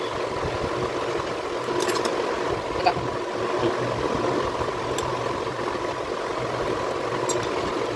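A steady background hum, with a few light clicks from a metal spoon against a plate and a stainless-steel mixer jar as powder is spooned in.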